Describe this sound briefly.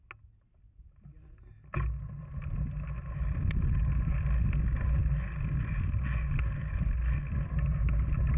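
A fat bike's knobby tyres rolling over a packed snow trail, heard as a loud, steady rumble through a camera mounted on the bike.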